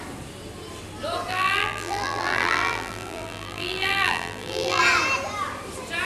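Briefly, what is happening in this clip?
Young children chattering and calling out, several high voices overlapping, with a steady low hum underneath.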